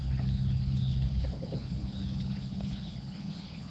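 Chickens clucking with a few small bird chirps, over a low steady hum that fades out about one and a half seconds in.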